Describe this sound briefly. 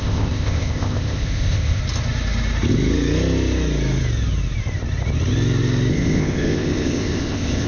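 Suzuki DL1000 V-Strom's V-twin engine running under way, heard from the rider's seat.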